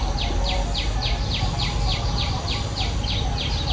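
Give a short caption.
Outdoor ambience.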